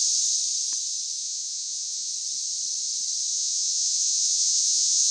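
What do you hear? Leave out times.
Massed chorus of periodical cicadas.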